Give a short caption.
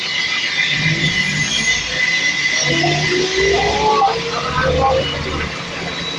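Interior of a Scania L94UB single-decker bus on the move: engine and running noise with a steady high whine.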